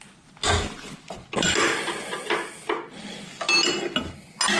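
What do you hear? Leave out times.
Wrench clinking, knocking and scraping against steel while bolts are worked on a hydraulic pump's mounting bracket. The knocks come irregularly.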